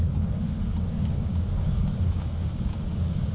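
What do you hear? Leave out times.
Steady low rumble of a bicycle ride picked up by the camera, road and wind noise, with faint scattered ticks.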